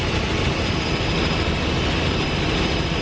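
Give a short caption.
Helicopter cabin noise in flight: a steady loud drone from the engine and rotor.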